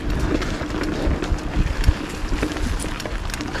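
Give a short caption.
Mountain bike riding along a dirt trail: rolling tyre noise with rattles and knocks from the bike over bumps, and wind buffeting the microphone.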